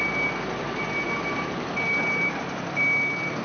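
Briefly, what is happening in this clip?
Fire engine's diesel engine running steadily as the truck manoeuvres.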